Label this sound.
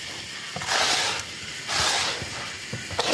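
winnowing tray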